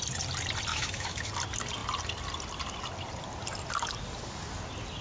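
Water poured from a plastic canteen into a metal camp cup, trickling and splashing for about four seconds, then stopping.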